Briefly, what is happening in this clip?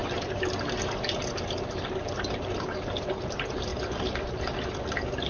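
Electrolux Turbo Economia LTD06 top-load washing machine filling its tub with water for the fabric-softener rinse.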